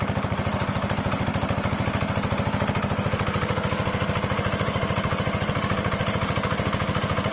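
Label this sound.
diesel engine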